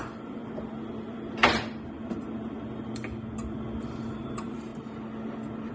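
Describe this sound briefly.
Kitchenware being handled on a wooden counter.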